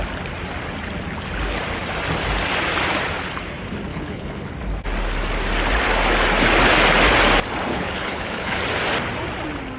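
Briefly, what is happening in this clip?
Small waves washing onto a sandy beach.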